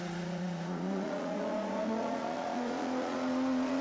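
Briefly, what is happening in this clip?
Nissan 350Z's 3.5-litre VQ35HR V6, breathing through a Megan catback exhaust and Fujita dual intakes, running on a chassis dyno.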